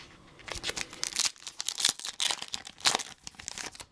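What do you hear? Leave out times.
Foil booster-pack wrapper being torn open and crinkled by hand.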